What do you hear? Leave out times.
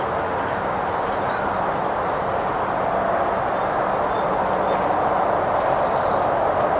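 Birds chirping faintly over a steady rushing background noise.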